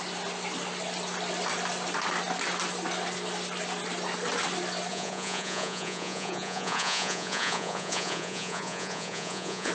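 Water running and trickling through an aquaponics system's grow beds and plumbing, with short splashy surges every second or two over a steady low hum.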